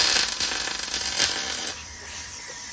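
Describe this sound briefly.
MIG welder running a short weld bead on a steel subframe.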